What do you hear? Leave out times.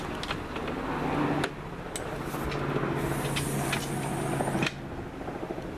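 Steady low engine hum.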